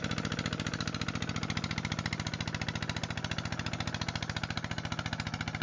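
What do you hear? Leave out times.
Two-wheel walking tractor's single-cylinder diesel engine running steadily under load, towing a trailer of rice sacks through mud.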